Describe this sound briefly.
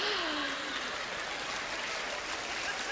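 Large theatre audience applauding, a dense steady clatter of clapping.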